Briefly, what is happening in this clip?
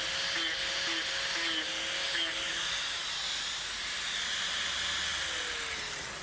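Angle grinder with a 60-grit wheel grinding a wooden cane handle, its motor tone wavering as the wheel bears on the wood.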